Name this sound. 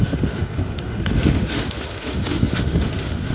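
wind noise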